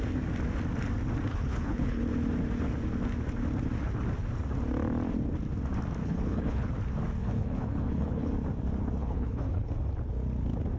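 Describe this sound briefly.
Suzuki DR-Z400 single-cylinder four-stroke dirt bike engine running under load.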